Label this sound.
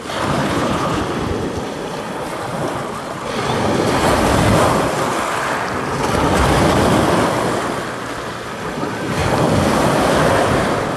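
ocean waves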